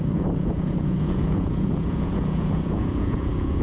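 Small motorcycle's engine running steadily under way on a dirt road, mixed with wind and road rumble on the microphone.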